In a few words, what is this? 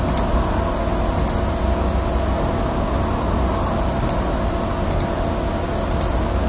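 computer mouse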